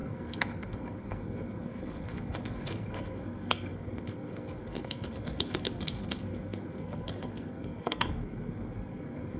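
Green-winged macaw's beak picking at and cracking nuts in its food bowl: a faint run of irregular sharp clicks and cracks, a few louder snaps among them.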